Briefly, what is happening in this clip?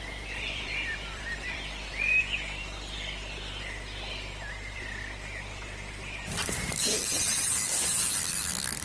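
Birds chirping.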